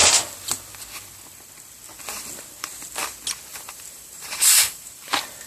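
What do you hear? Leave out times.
Close-up handling of a small plastic bottle and a clear plastic cup.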